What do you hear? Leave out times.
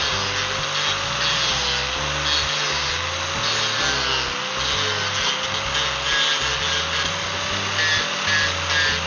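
Drill Master 4-1/2-inch angle grinder fitted with a King Arthur's Tools chainsaw-type carving disc, cutting into a log.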